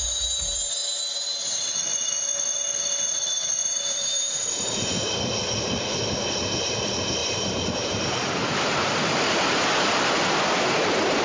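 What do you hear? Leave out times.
Jet engine.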